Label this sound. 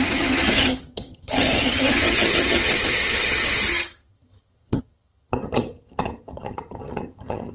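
electric drill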